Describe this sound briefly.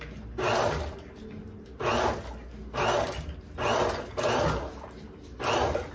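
Hamilton Beach Power Elite blender pulsing on a jar of crushed ice, strawberries and lemonade.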